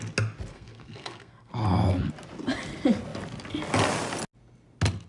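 A spoon clinking in a ceramic cereal bowl, with a few short non-word vocal sounds in the middle and a brief loud rush of noise near the end that cuts off suddenly.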